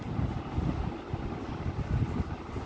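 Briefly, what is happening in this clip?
Low, uneven rumbling background noise with no clear pitch or distinct knocks, swelling and easing from moment to moment.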